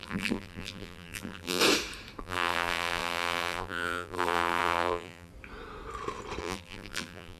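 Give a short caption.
A person drinking ground-meat soup broth straight from the bowl.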